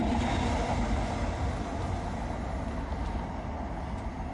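Class 360 Siemens Desiro electric multiple unit running along the line, its wheel-on-rail rumble fading steadily as the train draws away. A steady hum stops about half a second in.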